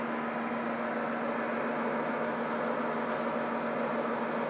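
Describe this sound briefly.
Thread-rolling machine for making studs running steadily with a constant hum as its two oiled rolling dies turn. A few sharp bangs cut through it.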